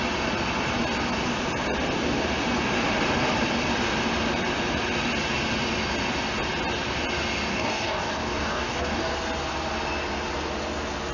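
Long-distance passenger train's coaches rolling past on the rails, a steady rumble of wheels on track with a few faint clicks.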